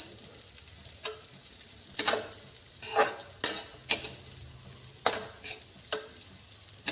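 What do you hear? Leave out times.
Raisins frying in ghee in a metal kadai: a steady sizzle, broken by irregular clinks and scrapes of a metal spoon stirring against the pan.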